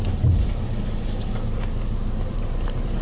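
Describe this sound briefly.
Water jets of a Water Wizard touchless car wash spraying onto the car, heard from inside the cabin, over a steady low hum.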